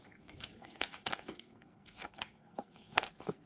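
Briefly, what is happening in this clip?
Trading cards and thin plastic card sleeves and holders crinkling and clicking in gloved hands, in short irregular bursts.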